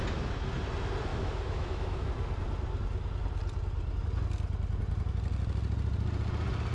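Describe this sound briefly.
Yamaha V Star 1100's air-cooled V-twin engine running while the motorcycle is ridden.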